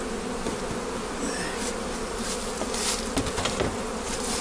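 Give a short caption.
Steady hum of Carniolan honeybees from an open hive, with a few sharp clicks of a hive tool prying at the wooden frames.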